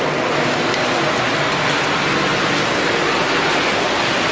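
Steady, even rushing hiss of background noise, with a few faint taps.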